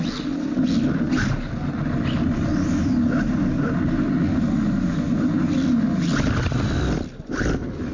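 Small electric RC car drivetrain, the on-board motor and gears of a 3D-printed OpenRC F1 car, running hard, its whine rising and falling in pitch with speed, along with rattling and tyre noise on concrete. A few sharp knocks and a short dip in the noise about seven seconds in.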